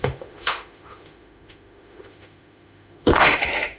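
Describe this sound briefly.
A measuring jug scooping raw chicken mince filling from a metal bowl and tipping it into a serving bowl. There is a series of sharp knocks and scrapes of the jug against the bowls.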